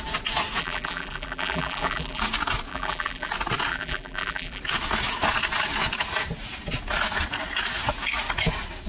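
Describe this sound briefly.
Hobby knife blade cutting a clear plastic blister pack away from its cardboard card: an uneven run of small scratches, clicks and crackles of the plastic.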